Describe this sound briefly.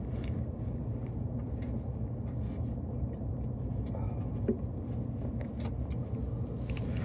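Occasional light metallic clinks and scrapes of bolts and hand tools while control-arm bolts are pushed through and their nuts started by hand, over a steady low hum.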